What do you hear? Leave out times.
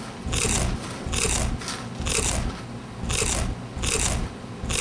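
A person chewing crunchy food.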